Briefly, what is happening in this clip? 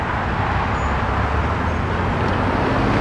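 Steady road traffic noise as vehicles move over the crossing.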